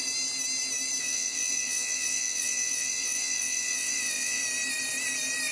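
Remote-control toy dump truck giving off a steady electric whine, several fixed high tones over a low hum, as its tipper mechanism is worked.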